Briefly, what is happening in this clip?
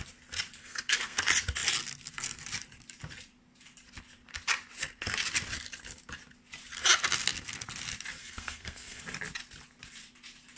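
Thin cardboard pastry boxes being folded and handled.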